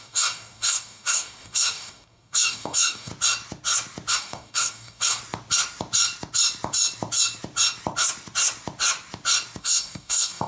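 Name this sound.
air blower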